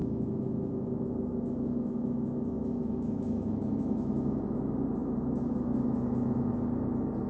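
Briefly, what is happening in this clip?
A 39-inch Nepalese wind gong sounding in a sustained, dense wash of many overlapping tones, kept going by a self-made hard rubber ball mallet.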